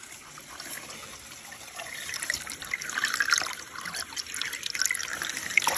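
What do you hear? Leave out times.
Water trickling and running along a metal rain gutter and draining down into the downspout outlet, flowing freely now that the leaf clog has been cleared. A couple of sharp knocks break in.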